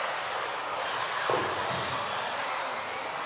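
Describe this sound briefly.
Several electric RC offroad race cars running at speed, their high-pitched motor whines rising and falling over a steady hiss of tyres on the hall floor.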